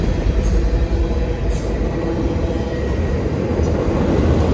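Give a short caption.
Covered hopper cars and tank cars of a mixed freight train rolling past: a steady rumble of steel wheels on rail, with faint wheel squeal and occasional clicks.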